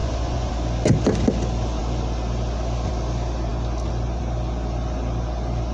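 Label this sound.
screwdriver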